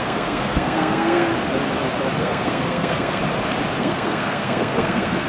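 Steady rushing of a shallow, flowing stream, with faint wavering voices in the background.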